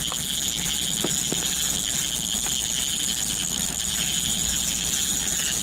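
Small spinning reel on an ice-fishing rod being cranked steadily, a faint fast whirring tick from its gears as a hooked fish is reeled up through the hole.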